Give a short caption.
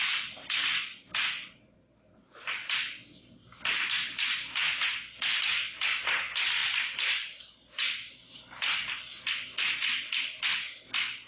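Chalk writing on a blackboard.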